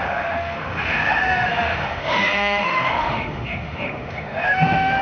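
A flock of sheep bleating: three long bleats one after another, the middle one the loudest.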